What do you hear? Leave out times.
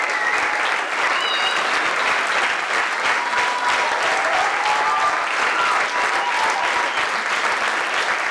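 A hall audience applauding, with loud, dense, steady clapping.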